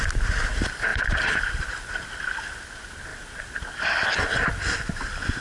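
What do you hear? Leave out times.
Kayak paddle strokes splashing into the sea beside the hull.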